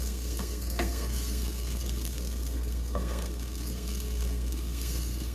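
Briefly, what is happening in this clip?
An egg omelette frying on a flat griddle with a steady sizzle. A spatula gives a few short scrapes and taps as the omelette is rolled over.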